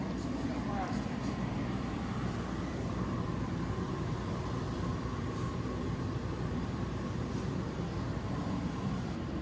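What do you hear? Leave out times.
Steady low machine hum.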